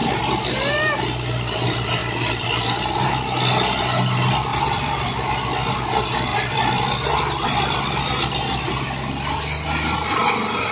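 Diesel tractor engines running steadily under load as a tractor strains to tow another, brick-laden tractor and trolley stuck in mud; the low engine drone drops away about nine and a half seconds in.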